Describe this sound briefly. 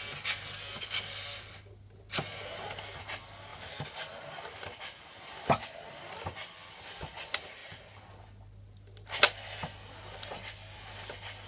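Small electric motor and gears of a toy remote-control car whirring in spurts, with several sharp plastic knocks and bumps.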